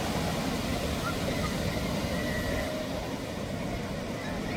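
Steady low rush of surf breaking on a sandy beach, with faint distant voices of people in the water.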